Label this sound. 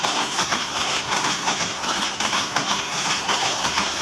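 train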